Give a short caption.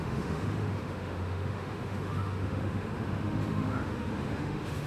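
Canal taxi boat engines running with a low steady hum over choppy water splashing against the canal wall.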